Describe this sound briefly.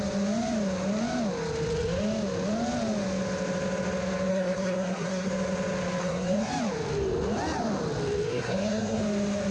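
FPV drone's brushless motors and propellers whining, the pitch constantly swooping up and down with the throttle, heard through the drone's own onboard camera.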